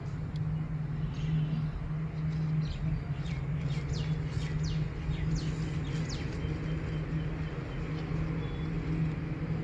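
Small birds chirping in quick, falling high calls, clustered from about three and a half to six and a half seconds in, over a steady low hum.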